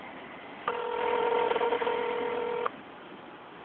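Telephone ringback tone heard down the phone line while the call waits to be answered: one steady ring about two seconds long, starting about a second in.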